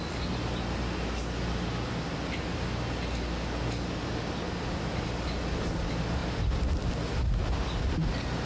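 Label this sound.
wind noise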